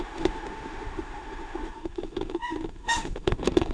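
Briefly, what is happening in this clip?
Bicycle jolting over a rough dirt path, heard from a camera on the bike: continual irregular rattling and knocking over a low rumble.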